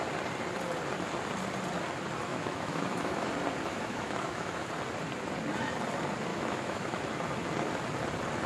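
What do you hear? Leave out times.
Heavy rain falling steadily on the ground, with faint voices now and then.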